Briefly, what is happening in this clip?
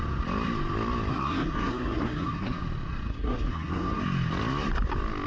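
Dirt bike engine on the move, its revs climbing and falling over and over through the throttle and gears.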